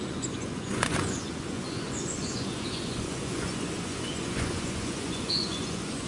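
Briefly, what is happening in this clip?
A flock of birds at a feeding frenzy.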